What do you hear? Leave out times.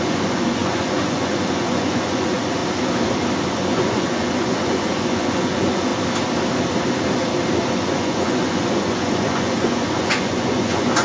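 LG Direct Drive 6 Motion front-loading washing machine in its main wash, the drum turning and laundry sloshing through soapy water in a steady churn.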